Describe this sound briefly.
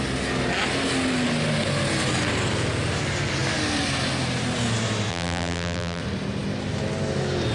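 Racing motorcycles passing one after another at high revs on a circuit, each engine note dropping in pitch as it goes by, with several bikes often heard at once.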